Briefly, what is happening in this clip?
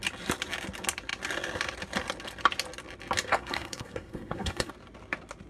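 Hands handling small plastic toy figures.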